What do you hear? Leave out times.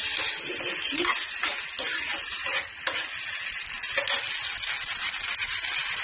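Chilli-egg sauce sizzling steadily in a hot non-stick frying pan as a metal spoon stirs it, with a few light clicks of the spoon against the pan. A little water has just gone in to loosen it into a gravy.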